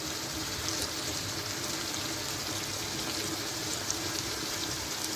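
Clay tagine of lamb and green beans sizzling steadily on the heat, with a couple of faint small clicks as beans are set into it.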